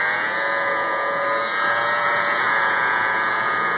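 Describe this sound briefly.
Handheld cordless pet-hair vacuum's small motor running with a steady whine, its pitch sagging briefly and recovering several times.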